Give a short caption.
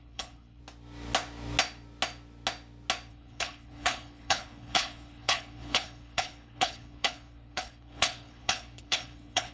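Hand hammer striking a hot metal bar on the base of an anvil horn, drawing it out, with the horn working like a fuller.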